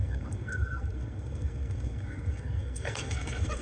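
Domestic pigeons feeding on a concrete rooftop: faint scattered clicks of pecking, a few short high chirps in the first second, and a brief loud flurry of pigeon wing flaps about three seconds in, over a steady low wind rumble.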